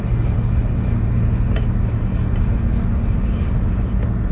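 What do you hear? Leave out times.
Steady low hum of a boat's motor over faint water and wind noise.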